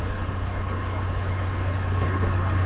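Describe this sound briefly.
A steady low mechanical hum with a faint, steady higher whine above it, unchanging in pitch or level.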